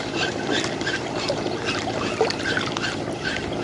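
Small waves lapping and trickling against a rocky shoreline, with a faint, regular run of short high chirps, about three or four a second, and an occasional light click.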